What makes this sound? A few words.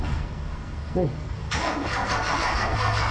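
car engine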